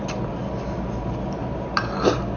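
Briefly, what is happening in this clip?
Eating by hand from a ceramic plate: a few small, sharp clicks and clinks as fingers pick up rice against the plate, over a steady room hum.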